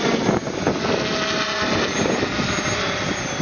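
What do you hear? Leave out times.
Quadcopter's electric motors and propellers whining as it takes off and flies.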